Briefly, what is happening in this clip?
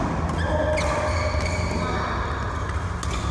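Badminton rackets striking the shuttlecock during a rally.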